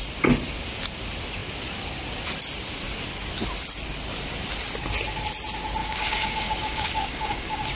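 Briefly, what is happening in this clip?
Metal chain on a working elephant clinking and jangling in short irregular bursts as the elephant moves.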